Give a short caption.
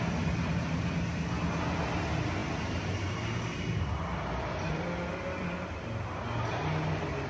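Air rowing machine's fan flywheel whirring steadily as someone rows.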